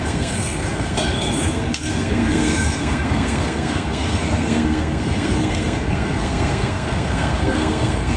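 Freight train cars, mostly autoracks, rolling slowly past at close range: a steady, loud rumble of steel wheels on the rails. A faint, thin, high wheel squeal runs through it.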